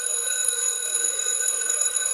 Sound effects > Objects / House appliances
ALRMClok-Blue Snowball Microphone, MCU Alarm Clock, Ringing, Classic Nicholas Judy TDC
A classic alarm clock ringing.
alarm, clock, ringing, Blue-brand, Blue-Snowball, classic